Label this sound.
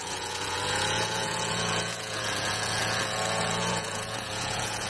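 brush cutter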